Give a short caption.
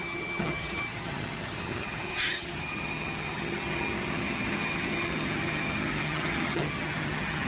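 Flatbed tow truck's engine running steadily, slowly growing louder, with a few short knocks and clicks.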